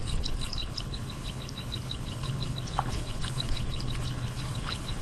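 Low wind rumble on the microphone, rising and falling, under a high chirp from a small animal repeating steadily about five times a second.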